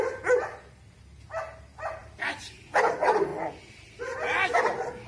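Dog barking in short clusters of barks with pauses between: a leashed dog barking at an agitator during protection training.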